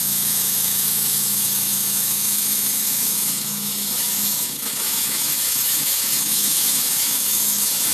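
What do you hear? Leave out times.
Lapidary band saw with a diamond blade running and cutting through a small red stone slab.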